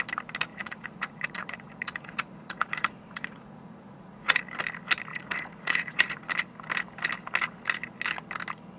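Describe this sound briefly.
Glass marbles clicking against one another and the wooden parts as a hand-cranked wooden rotary marble lift is turned, in three runs of rapid clicks with short pauses between. The lift is working smoothly, without jamming.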